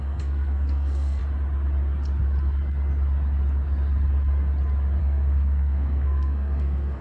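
Wind buffeting the microphone: a steady low rumble that cuts off abruptly near the end.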